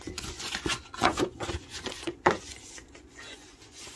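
Paper pattern leaflets rustling and crinkling as they are handled and their pages turned, in irregular crackles, the sharpest about a second and two and a half seconds in.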